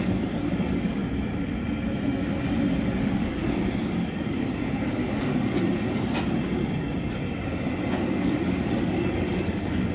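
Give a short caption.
Empty flat wagons of a TasRail freight train rolling past over a level crossing.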